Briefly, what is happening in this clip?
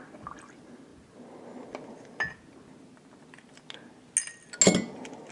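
Fuel trickling and dripping from a small-engine carburetor's float bowl into a plastic tub as the bowl is drained, among light clicks and taps of the carburetor parts being handled.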